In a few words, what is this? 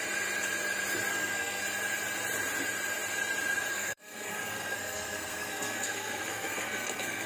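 motor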